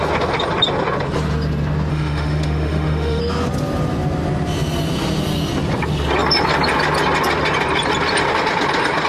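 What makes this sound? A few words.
excavator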